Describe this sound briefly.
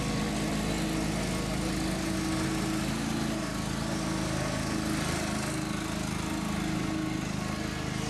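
John Deere 425 riding mower's 20 hp liquid-cooled V-twin engine running steadily as the mower is driven across the lawn.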